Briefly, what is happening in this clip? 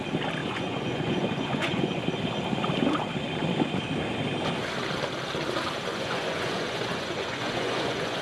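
Pond water sloshing and splashing as someone wades through it and handles a basin at the water's edge.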